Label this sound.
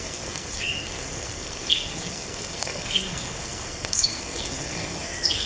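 birds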